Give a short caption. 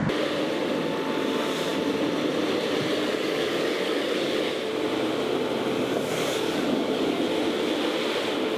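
Counter-rotating brush (CRB) carpet machine running steadily, its motor humming as its two brushes scrub a foamy, shampooed rug with a wet swishing.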